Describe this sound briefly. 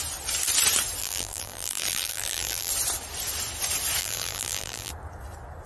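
Dry twigs and dead grass being handled.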